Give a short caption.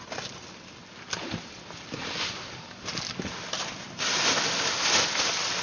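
Plastic bags and sheeting rustling and crinkling in repeated swells, with scattered clicks and light knocks, as things are handled and shifted about.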